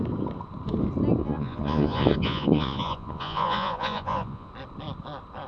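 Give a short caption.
Several domestic geese honking in repeated bouts.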